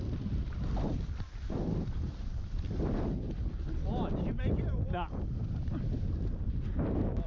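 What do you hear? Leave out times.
Loud, low wind and movement noise on a body-worn action camera as the wearer moves across the field.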